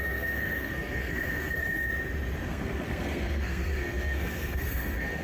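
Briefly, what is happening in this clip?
Empty oil tank cars of a freight train rolling past.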